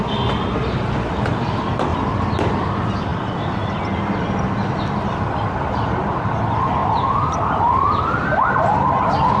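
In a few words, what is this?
siren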